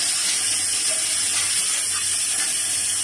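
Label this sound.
compressed air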